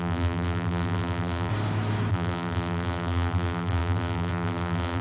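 Steady low hum with a faint even hiss: room tone, with one faint click a little over two seconds in.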